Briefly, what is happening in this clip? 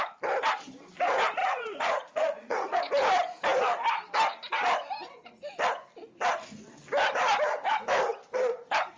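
A dog barking and yowling over and over in loud, pitched calls, with short pauses between runs.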